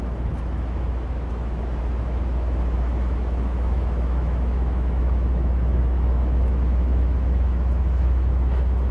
南濱公園, Hualien City - sound of the waves
sound of the waves
Zoom H2n MS+XY